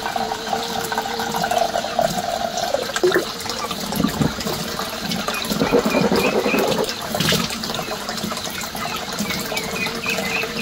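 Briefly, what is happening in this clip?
Water running steadily from a pipe into a large plastic basin, a continuous splashing trickle.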